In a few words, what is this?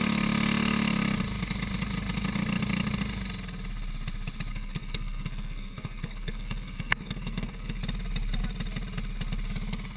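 kart engine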